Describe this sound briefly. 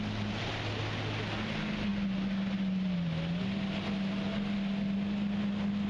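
Marine engine running steadily.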